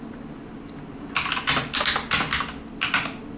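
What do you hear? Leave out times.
Typing on a computer keyboard.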